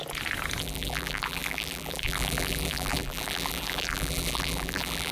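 Diced potato chunks pouring from a glass bowl into a pot of boiling water, splashing and plopping in a quick irregular patter over a hiss that grows louder about two seconds in.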